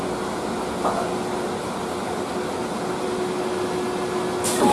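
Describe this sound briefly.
Cabin running noise of a Tobu 30000 series commuter train under way: a steady rumble with a faint held tone.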